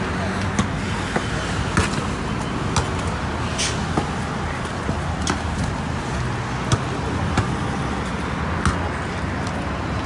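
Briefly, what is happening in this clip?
Shop ambience: a steady low hum with indistinct voices in the background and scattered sharp clicks and knocks.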